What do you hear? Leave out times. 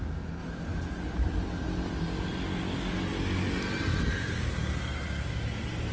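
Street traffic.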